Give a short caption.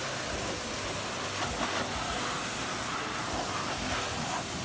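High-pressure water jet from a Kokoro T2200MG pressure washer's spray wand hissing steadily as it rinses snow foam off motor scooters. The spray spatters against the bodywork and paving over a faint steady hum.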